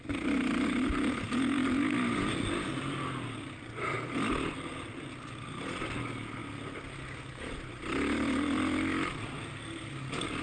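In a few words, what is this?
motorcycle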